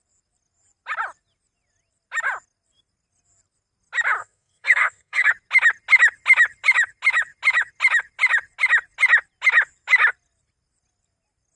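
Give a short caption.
Grey francolin calling.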